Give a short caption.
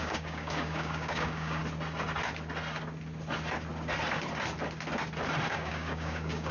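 A steady low hum with irregular sharp clicks and knocks scattered through it.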